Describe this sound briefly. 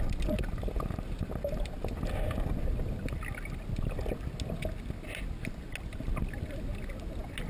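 Muffled underwater sound picked up by a GoPro Hero2 in its waterproof housing just below the surface: water sloshing and gurgling, with scattered knocks and a few dull thumps.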